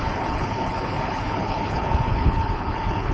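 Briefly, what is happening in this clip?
Caterpillar motor grader's diesel engine running steadily at idle, with a thin steady whine above it. Wind buffets the microphone.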